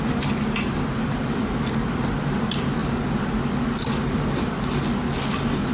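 Close-up chewing and crunching of tortilla chips: a scatter of short, sharp crunches over a steady low hum.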